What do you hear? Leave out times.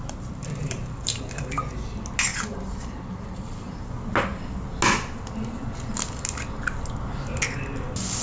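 Eggs cracked one after another against a white bowl, heard as a string of sharp cracks and taps.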